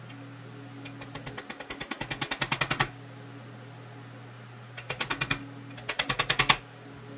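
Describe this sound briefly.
Rapid runs of light metallic clicks as a plastic rod is pressed and worked against a steel tab on a pressed-steel toy car chassis.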